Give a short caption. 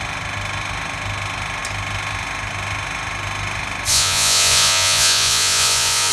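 Eight-blade electric ice-block saw running with a steady hum from its 1.5 hp motor.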